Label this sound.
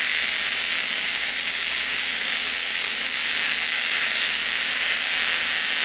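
welding arc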